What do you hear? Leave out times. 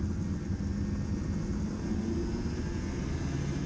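Racing kart's two-stroke engine heard from onboard at full race pace.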